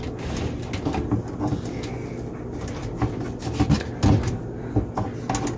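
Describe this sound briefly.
Plastic drain pipe and hose fittings at a garbage disposal being handled and twisted by hand: irregular clicks, knocks and rubbing.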